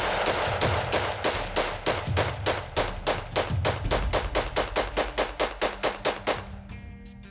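AR-15 firing microwaved .223/5.56 rounds in a rapid semi-automatic string, about four to five shots a second, stopping about six and a half seconds in. Every round fires and cycles without a stoppage, showing the microwaved ammunition works.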